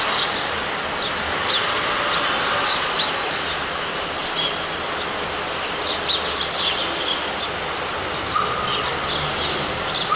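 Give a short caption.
Small birds chirping in short, repeated calls over a steady outdoor background hum with a low rumble.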